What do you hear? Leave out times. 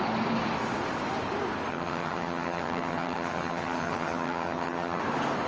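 Busy city-street ambience: a steady wash of road traffic with the voices of passers-by mixed in.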